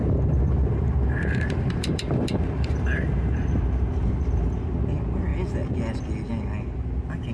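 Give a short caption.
Jeep engine running under way while driving, with road and wind noise in the cab.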